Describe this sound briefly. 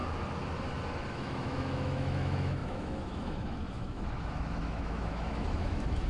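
Ashok Leyland bus diesel engine running as the bus drives along, with steady road rumble heard from the cab; the engine note shifts up and down a little as it goes.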